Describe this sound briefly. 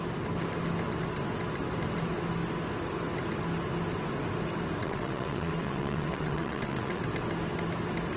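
Quick computer mouse and keyboard clicks: two long runs of about a dozen each, with a few single clicks between, over a steady low hum.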